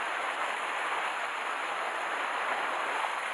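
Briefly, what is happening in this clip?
Sea swell washing over and breaking against rocks: a steady rushing of white water with no separate wave crashes standing out.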